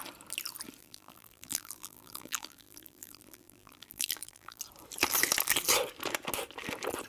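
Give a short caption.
Close-miked eating sounds: wet chewing and biting of a saucy seafood boil, with irregular crackles, clicks and squelches.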